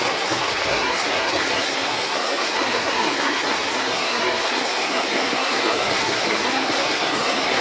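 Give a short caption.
Heavy rain pouring down steadily, an even, dense hiss of rainfall on the garden, paving and roof.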